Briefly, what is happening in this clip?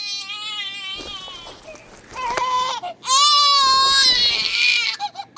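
Newborn baby crying.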